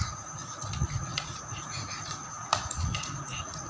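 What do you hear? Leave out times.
A metal spoon clicks and scrapes against a bowl as vermicelli is stirred and scooped, in scattered small clicks. A faint steady whine runs underneath.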